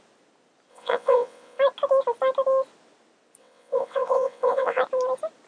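A very high-pitched voice in quick runs of short syllables, in three bursts with pauses between.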